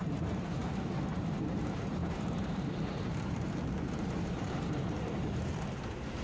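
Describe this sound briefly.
New York City Subway R142 train running along the track: a steady rumble of wheels and motors with rail clicks.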